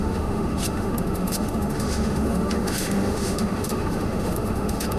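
Steady low hum of a car cabin, with scattered small clicks and rustles close to the microphone.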